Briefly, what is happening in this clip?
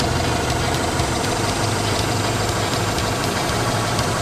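Forklift engine idling steadily, an even low hum with no change in speed.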